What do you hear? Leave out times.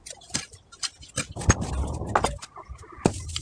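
Sparse scrapes, crunches and sharp clicks of hand work with mud and straw: a stick stirring wet mud in a metal pot, a sickle cutting dry straw, and mud being packed onto stones.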